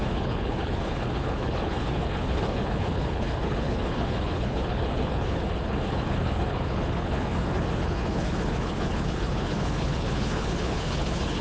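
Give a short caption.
Airboat's engine and propeller running steadily under way, heard from aboard as a loud, continuous drone.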